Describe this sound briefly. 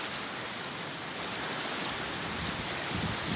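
Steady rushing of a flowing river.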